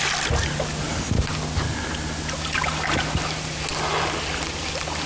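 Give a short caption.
Water splashing and swirling as a hooked largemouth bass thrashes at the surface while being reeled to the boat, with a few sharp knocks. A faint low hum runs underneath.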